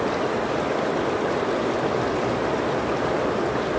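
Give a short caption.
Shallow river running over and around rounded rocks, a steady rushing and burbling of flowing water.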